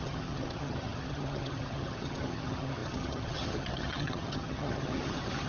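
Computer keyboard typing and light clicks: a few scattered taps, then a short flurry of keystrokes about four seconds in, as a dimension value is typed in. A low steady hum lies under it.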